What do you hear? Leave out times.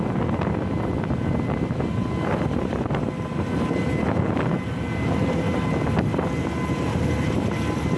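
Steady drone of a small ro-ro vessel's twin Yuchai marine diesel engines (2×540 hp) running under way, with faint steady whining tones over it, mixed with the rush of the bow wave along the hull.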